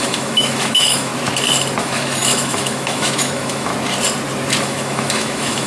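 Wet wheat grains stirred and rubbed by hand in a plastic colander: soft scattered rustles and small clicks, the loudest about half a second in.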